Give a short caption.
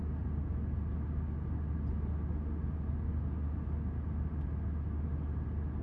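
Steady cabin noise of an Airbus A320-family airliner in cruise flight: a deep, even roar from the jet engines and the air rushing past the fuselage, with a faint steady whine above it.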